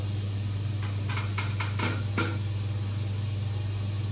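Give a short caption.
Steady low hum of aquarium equipment, such as a filter or air pump.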